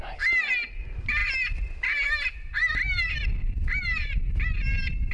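Predator call playing an animal distress sound: a wavering, high-pitched cry repeated about twice a second without a break, over a low wind rumble on the microphone.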